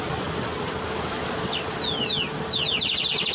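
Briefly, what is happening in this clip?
A boat's engine running steadily under the rush of its wake water, with a faint steady hum.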